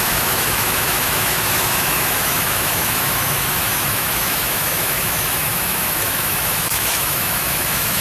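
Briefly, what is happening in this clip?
Steady outdoor background noise.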